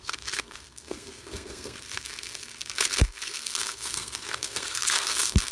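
Plastic bubble wrap being slit with a knife and pulled open by hand, crinkling and rustling, with two sharp snaps, one about halfway through and one near the end.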